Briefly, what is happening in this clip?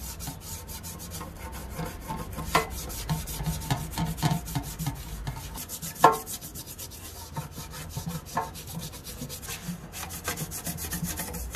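A toothbrush scrubbing a rusty, paint-cracked metal license plate: rapid rasping back-and-forth strokes of bristles on metal, with a few sharper clicks.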